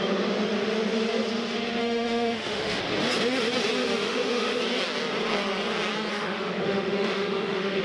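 A pack of youth motocross dirt bikes launching off the starting gate at full throttle, many engines revving together. The steady high-revving drone breaks into rising and falling revs about two and a half seconds in as the pack charges into the first turn.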